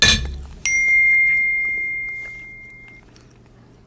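A knock just after the start, then about a second in a single high, bell-like chime that rings and slowly fades over about two seconds.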